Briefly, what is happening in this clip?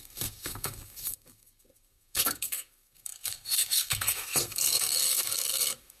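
Clicks, taps and scrapes of small rusty tinplate and steel parts being handled and pried apart with hand tools as an antique clockwork toy locomotive is taken to pieces.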